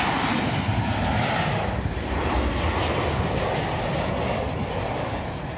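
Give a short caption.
Boeing 737-800's CFM56 jet engines passing low on approach.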